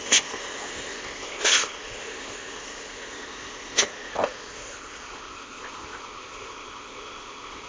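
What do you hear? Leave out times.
Garden hose spray nozzle hissing steadily as water sprays out.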